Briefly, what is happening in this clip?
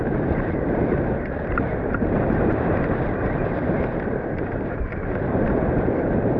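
Fast downhill slide over tracked, crusty snow: a rough scraping rush of the snow under the rider's feet, mixed with wind on the microphone.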